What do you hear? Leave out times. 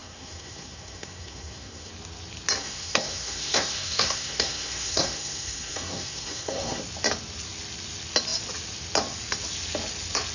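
Chicken tikka pieces and onions sizzling in a hot wok while a metal ladle stirs them, scraping and clanking against the pan.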